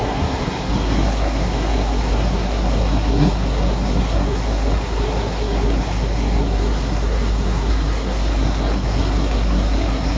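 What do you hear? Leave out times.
Heavy diesel engine running steadily.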